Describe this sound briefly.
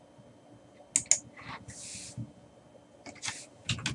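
Computer keyboard typing in short bursts.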